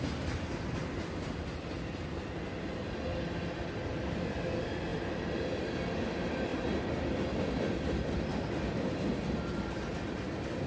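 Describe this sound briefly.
Freight cars of a mixed freight train, here a flatcar and tank cars, rolling past close by: a steady loud rumble and clatter of steel wheels on the rails.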